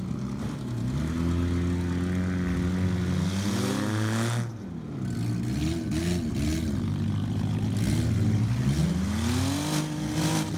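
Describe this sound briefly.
Several demolition-derby cars' engines running and revving at once, each rising and falling in pitch as the cars accelerate, back up and turn in mud.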